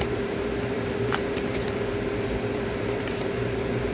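Tarot cards of thin card stock being slid off the deck one at a time, giving faint, scattered clicks and light scrapes. A steady hum runs underneath.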